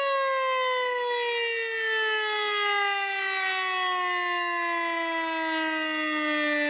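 Civil defense siren winding down: its wail falls slowly and smoothly in pitch, from high to low, with no break.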